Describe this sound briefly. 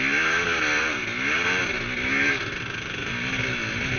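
Vintage 350-class motocross motorcycle engine heard from on board, revving up and dropping back over and over as it is ridden round the track.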